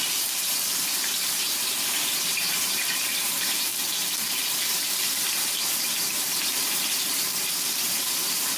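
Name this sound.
frying fish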